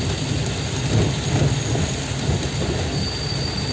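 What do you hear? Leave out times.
Heavy rain pelting a car's roof and windshield, heard from inside the car, over a steady low rumble.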